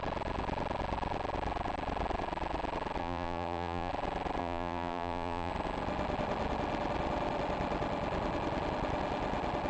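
Remote-control signals made audible by a light-to-sound device, several playing at once: a dense, steady buzz of rapid pulses. A thin high tone runs from about half a second in until about halfway.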